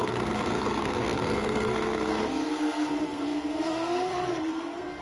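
Drag-racing motorcycles, loud at the starting line, then launching about two and a half seconds in. The engine note climbs in steps as they shift and fades as they run down the strip.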